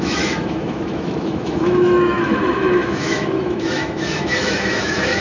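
A cow moos once, a long drawn-out call beginning about one and a half seconds in, while a cow is milked by hand into a steel can, with brief hissing squirts of milk.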